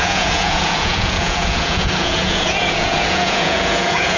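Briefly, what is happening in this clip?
Several go-kart engines whining as the karts race around the track, their pitch rising and falling as they accelerate and lift off for corners.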